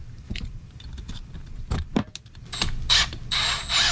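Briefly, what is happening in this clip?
Short ratchet wrench working a bolt on a motorcycle engine: scattered clicks and metal taps.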